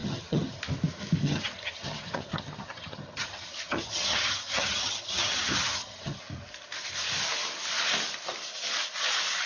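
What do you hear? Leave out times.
Gloved hand rubbing and brushing across OSB floor boards, a rough scraping hiss in long strokes.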